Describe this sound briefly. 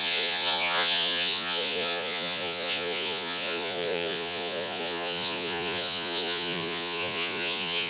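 Sliced onions and green chillies sizzling in hot oil in a kadhai.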